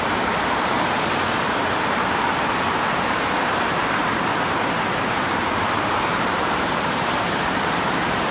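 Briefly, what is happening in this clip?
Steady road traffic on a busy multi-lane city road: cars and vans passing in a continuous rush of tyre and engine noise.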